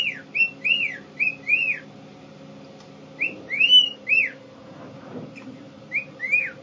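Cockatiel whistling a string of short up-and-down notes in three bursts, about ten notes in all, over a faint steady hum.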